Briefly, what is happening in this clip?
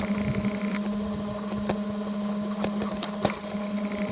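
A steady low hum held at one pitch, like a running motor, with faint clicks and ticks scattered through it.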